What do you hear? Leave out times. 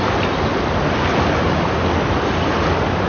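A fast-flowing river making a steady, even rush of moving water.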